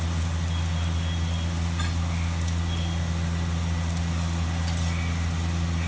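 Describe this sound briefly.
A steady low mechanical drone, like a motor running, dominates throughout. Over it come a few light clicks of a metal spatula on the iron griddle as parathas are pressed and stacked.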